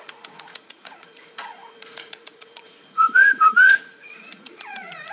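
French Bulldog puppies whining and squealing in high, whistle-like cries, loudest in a short run about three and a half seconds in, with fainter whimpers near the end. Throughout, rapid sharp clicks of claws and paws on the wire crate, over a faint steady hum.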